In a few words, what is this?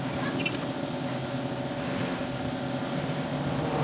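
paint spray gun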